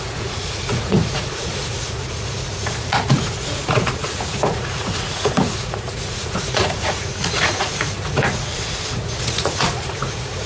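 Scattered light taps and clicks, about a dozen, irregularly spaced, as the pet paws and climbs at a small metal-framed chair and wire cage. A faint steady low hum runs underneath.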